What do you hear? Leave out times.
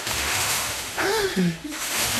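Near quiet.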